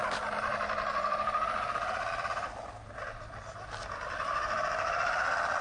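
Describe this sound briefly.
Brushed 35-turn electric motor and gear drive of a small 3D-printed RC car whining, the pitch rising and falling as the car speeds up and slows, dropping away briefly a few times.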